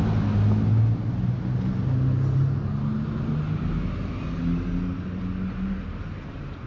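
A small car driving along the street and away, its engine note rising a little and then fading out over the last few seconds.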